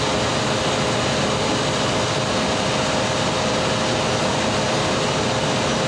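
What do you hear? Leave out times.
Cabin noise of an Embraer 175 on takeoff, heard from a seat over the wing.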